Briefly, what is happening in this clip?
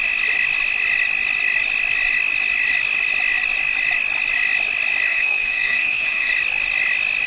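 Night chorus of calling insects: one steady high-pitched trill.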